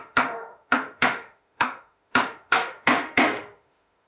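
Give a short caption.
A mallet striking a bench chisel chopping out dovetail waste in gumwood.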